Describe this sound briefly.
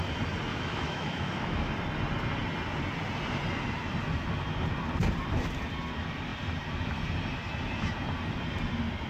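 2011 Toyota Sienna AWD driving with the window open, its rear differential giving off a whine over the road and engine noise. A mechanic traced the whine with a stethoscope to the viscous coupler at the front of the rear differential, a part the owner takes to be defective.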